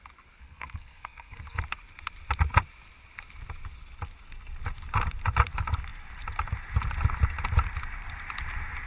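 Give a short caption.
Rolling ride over a rough gravel track.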